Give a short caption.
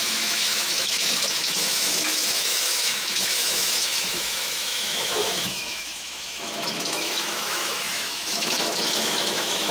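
Kitchen faucet turned on.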